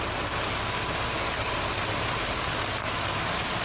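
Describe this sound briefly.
Steady rain falling on a patio garden's plants and pots, an even hiss of many drops, over a low steady rumble.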